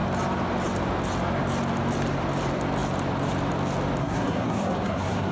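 Wrench or ratchet turning the clamp-ring bolt on an air brake chamber, giving faint short clicks at roughly two a second, over a steady low hum.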